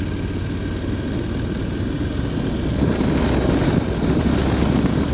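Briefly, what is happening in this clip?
Honda NC750X parallel-twin motorcycle engine running on the move.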